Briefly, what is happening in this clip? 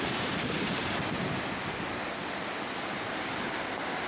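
Ocean surf breaking over black lava rocks.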